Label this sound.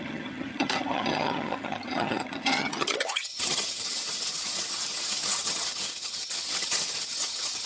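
cabbing machine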